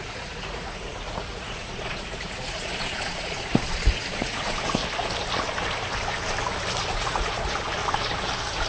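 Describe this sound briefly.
Mountain valley stream flowing steadily.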